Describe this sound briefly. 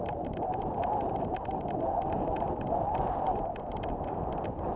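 Wind buffeting the microphone of a camera carried on a moving bicycle, a dense rushing noise that surges and dips, with many light clicks and rattles over it.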